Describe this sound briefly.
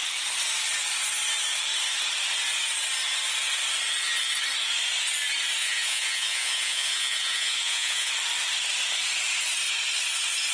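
Angle grinder with a flap disc running continuously, grinding the sharp cut edges of an old VW transmission bell housing smooth. The motor's whine wavers, dipping in pitch and recovering as the disc is pressed onto the metal.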